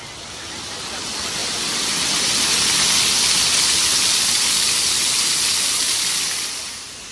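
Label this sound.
fountain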